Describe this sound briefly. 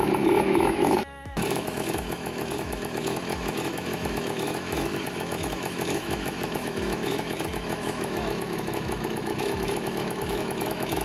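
Yamaha RS 100's two-stroke single-cylinder engine running, its revs rising and falling at times.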